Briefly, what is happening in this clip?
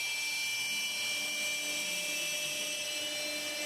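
Laguna Swift CNC router's spindle whining steadily as the bit cuts through half-inch plywood, with the rush of the dust collector drawing chips up the hose.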